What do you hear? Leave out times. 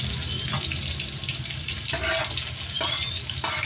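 Sliced shallots, garlic and chilies sizzling in hot oil in a wok, with a metal spatula scraping and tapping against the pan as they are stirred.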